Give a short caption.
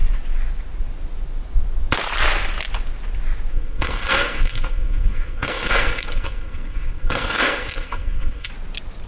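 Ruger Wrangler single-action .22 LR revolver firing Winchester 40-grain lead round-nose rounds: a string of sharp single shots.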